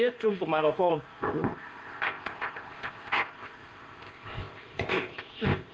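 A few light knocks and clicks, then a heavy thud near the end as the 1994 Toyota Corolla's steel bonnet is lowered and slammed shut.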